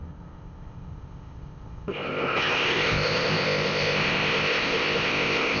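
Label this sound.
drone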